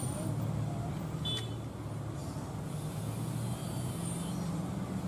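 Steady low engine rumble, with a brief sharp high squeak about one and a half seconds in.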